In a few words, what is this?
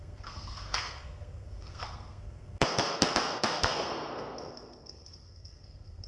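pistol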